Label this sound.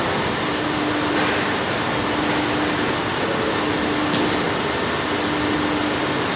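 crimping machine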